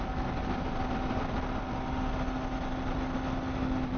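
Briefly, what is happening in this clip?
Benelli TRK 502's 500 cc parallel-twin engine running at steady highway speed, one even note held at constant revs, under a heavy rush of wind and road noise.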